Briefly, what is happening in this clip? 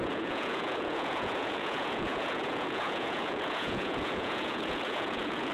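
Mazda RX-8 driven hard in a drift, heard from inside the car: loud engine and tyre noise.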